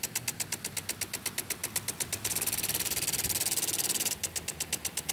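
Rapid, even ticking, about ten ticks a second, over a low hum, with a steady hiss coming in around the middle.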